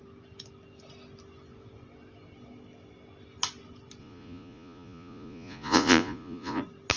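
A quiet kitchen with a steady low hum and a few sharp clicks while black peppercorns dry-roast in a steel pot. About five and a half seconds in comes a burst of louder knocks and clatter.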